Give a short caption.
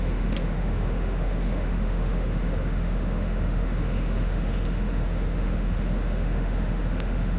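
Steady mechanical hum at an even level, with a few faint light clicks scattered through it.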